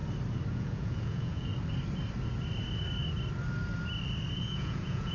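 Motorbike and bajaj engines idling together in close, stop-start traffic: a steady low rumble. A faint high tone comes and goes irregularly above it.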